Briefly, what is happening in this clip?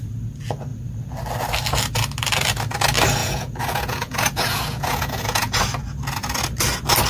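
Large pair of scissors cutting printed paper into strips: a run of irregular snips, with paper rustling and sliding between the cuts.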